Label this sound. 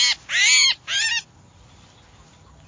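myna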